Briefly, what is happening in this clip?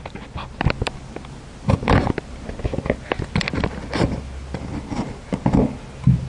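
Hands opening a sealed cardboard parcel: scattered scrapes, crinkles and sharp clicks of the packaging being pulled and torn.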